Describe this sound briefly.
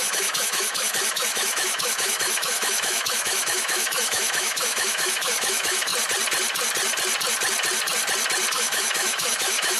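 1930 Fairbanks-Morse Model Z, style C, 3 hp single-cylinder throttle-governed flywheel engine being started by hand crank: a few clicks.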